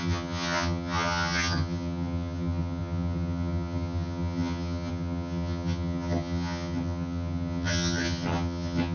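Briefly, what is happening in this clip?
Hands handling a white cardboard product box and sliding a zippered hard-shell carrying case out of it: scattered light taps, rubs and scrapes of cardboard, with a few sharp knocks.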